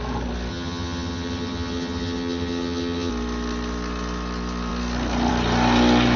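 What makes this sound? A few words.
espresso machine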